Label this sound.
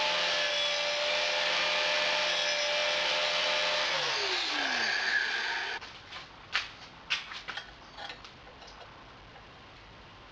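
angle grinder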